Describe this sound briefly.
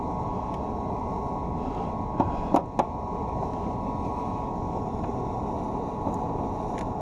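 Electric trolling motor running steadily with a constant high hum, over a wash of water noise.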